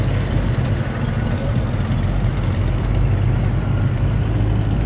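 Cars driving slowly past in a line at low revs: a steady, deep engine rumble.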